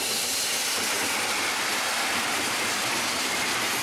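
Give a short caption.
JR Freight EF65 electric locomotive (EF65-1087) approaching and passing close by with a long container freight train.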